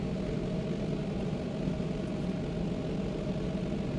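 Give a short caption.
Steady low mechanical hum of a machine running in the background.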